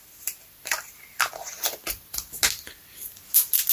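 Light clicks and knocks of a small glass paint jar and its plastic cap being handled and closed, then from about three and a half seconds in a fast rattle of a ball bearing shaken inside the jar of Tamiya acrylic paint to mix it.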